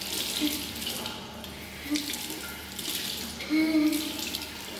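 Water running from a sensor tap into a ceramic washbasin, splashing over a hand held under the spout. A few short vocal sounds rise over it, the loudest near the end.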